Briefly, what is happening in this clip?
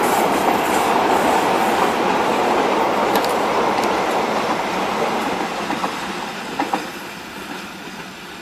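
Passenger train hauled by a diesel-electric locomotive passing.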